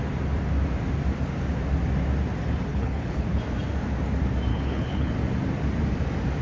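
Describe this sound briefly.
Steady rumble of heavy city traffic heard from high above, an even wash of road noise with no single vehicle standing out.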